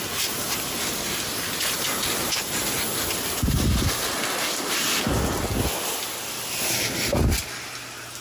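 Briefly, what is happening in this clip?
Hose spray nozzle hissing as a fine jet of water sprays and spatters across orchid leaves, washing scale insects off, with a few low bumps from the nozzle being handled.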